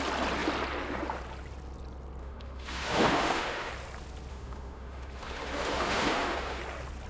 Namur, Belgique - The barge
A barge is passing on the Meuse river. This makes a lot of waves.